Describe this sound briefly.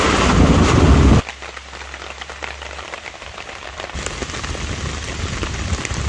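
Thunderstorm sounds in abruptly cut sections.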